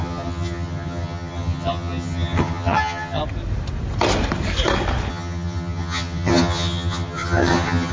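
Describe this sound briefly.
Tennis balls struck by rackets and bouncing on a hard court during a rally.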